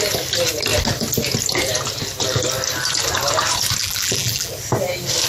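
Water poured from a plastic bottle, splashing and trickling faintly into a glass bowl of chopped escarole leaves, with small wet ticks and crackles throughout.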